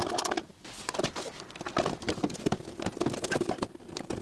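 Irregular light clicks and scraping of hand work with a screwdriver on metal hose clamps, with rustling of a corrugated plastic hose being fitted.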